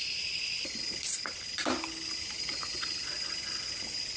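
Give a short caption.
Crickets and other night insects trilling steadily in a high-pitched chorus.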